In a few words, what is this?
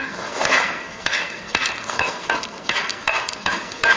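wood chopping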